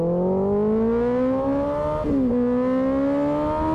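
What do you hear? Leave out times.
Kawasaki Ninja ZX-6R 636's inline-four engine under way.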